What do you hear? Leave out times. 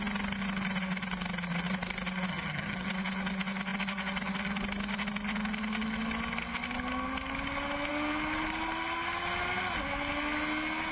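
Kawasaki ZX-12R's inline-four engine under way on track, with heavy wind rush on the microphone.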